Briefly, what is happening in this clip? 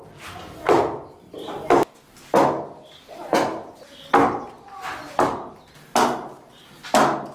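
An axe chopping into wood.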